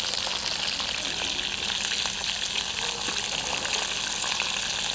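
Partridge pieces and sliced potatoes sizzling in oil in a non-stick frying pan: a steady, even frying hiss.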